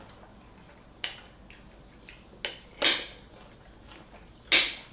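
Forks and spoons clinking against ceramic bowls and plates during a meal: a few sharp clinks, then two longer, louder clatters about two and a half and four and a half seconds in.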